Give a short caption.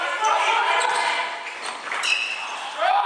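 Futsal players shouting to each other in an echoing sports hall.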